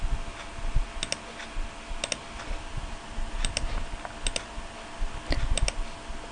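About seven separate computer clicks at uneven intervals, most of them a quick double tick, as keys are entered one by one into a TI-84 Plus calculator emulator. A faint steady hum lies underneath.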